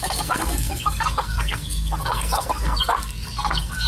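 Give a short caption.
A flock of chickens clucking continuously, with many short clicks and taps mixed in.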